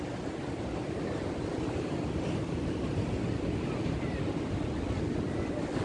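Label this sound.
ocean waves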